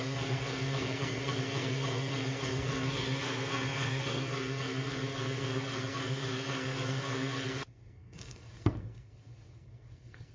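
Electric blender motor running at a steady speed for about eight seconds, starting and stopping abruptly, with an even hum under a noisy whir.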